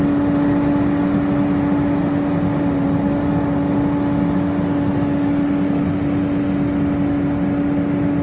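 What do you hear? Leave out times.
Tractor-drawn air-blast orchard sprayer running.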